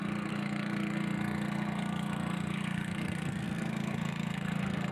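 A small boat's engine running at a steady speed with an even low hum while the boat is under way.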